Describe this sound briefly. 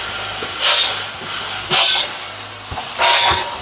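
Screw packaging machine running.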